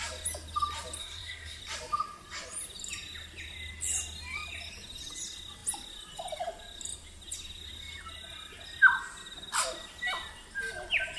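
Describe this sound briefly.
A chorus of New Zealand forest birds: many overlapping chirps, whistles, quick pitch sweeps and sharp clicking notes, with a thin steady high tone underneath.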